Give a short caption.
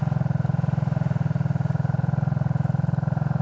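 Suzuki King Quad ATV engine running at a steady pace, an even drone that holds without revving up or down.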